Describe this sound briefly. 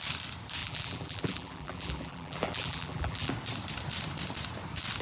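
Ground fireworks crackling in dense, rapid pops, with several louder bangs scattered through.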